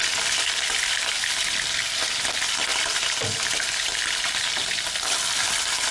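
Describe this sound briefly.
Cubes of raw liver sizzling in hot cooking oil just after going into the pan. The sizzle starts loud and slowly grows quieter, with scattered pops and clicks through it.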